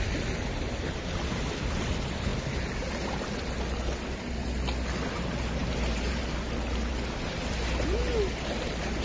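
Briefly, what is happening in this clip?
Sea surf washing steadily onto the shore, with a low rumble of wind on the microphone.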